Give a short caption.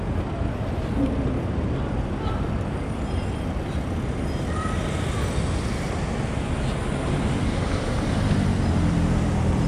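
City street traffic noise.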